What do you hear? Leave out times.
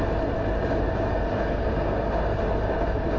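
Doğu Ekspresi passenger train running along the track, heard from on board: a steady, even rumble of wheels on rail with a constant hum of tones over it.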